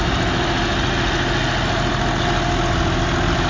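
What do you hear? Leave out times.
John Deere 5310 tractor's three-cylinder diesel engine running steadily under load, pulling a fully lowered 11-tine cultivator through the soil.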